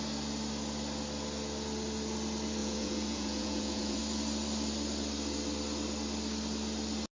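H. Glass VSM 300 vacuum mixer running: a steady electric motor hum with an even hiss, which cuts off suddenly near the end.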